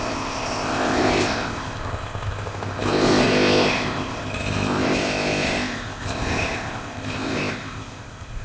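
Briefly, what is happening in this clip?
Small gas engine of a power broom revving up and down over and over as its rubber paddle drum sweeps feed along a concrete barn floor.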